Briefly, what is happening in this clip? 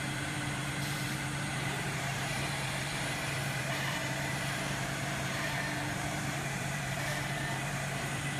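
Holztek CNC-2500B2 twin-head horizontal drilling machine running: a steady machine hum.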